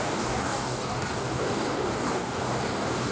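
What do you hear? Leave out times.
Choppy sea water washing and lapping, with wind gusting on the microphone in a few louder swells.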